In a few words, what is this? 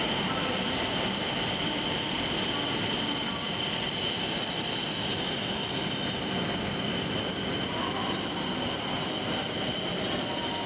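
train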